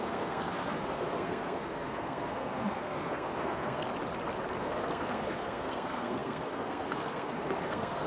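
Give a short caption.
Children splashing in a shallow river, with many sharp splashes.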